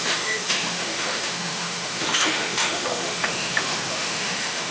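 Commercial kitchen noise: a steady frying sizzle and hiss over a low hum, with a few sharp clinks of metal utensils and pans.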